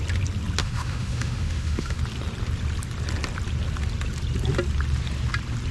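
Light rain pattering, scattered faint ticks over a steady low rumble.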